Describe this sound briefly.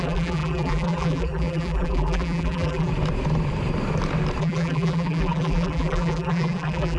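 Mountain bike riding down a dirt and gravel trail, heard from a handlebar-mounted camera: a steady rushing tyre and ride noise with a constant low hum and frequent small rattles and knocks over the rough ground.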